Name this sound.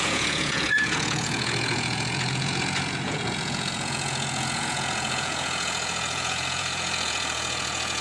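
tractor engine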